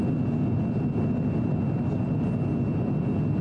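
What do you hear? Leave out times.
Steady cabin noise inside an Airbus A350-900 in flight: a deep, even rush of airflow and Rolls-Royce Trent XWB engine noise, with a thin steady high whine on top.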